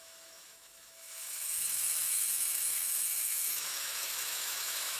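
Electric angle grinder grinding: a harsh, steady hiss that starts about a second in and eases slightly near the end.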